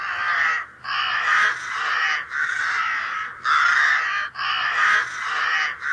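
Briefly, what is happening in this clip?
Crows cawing.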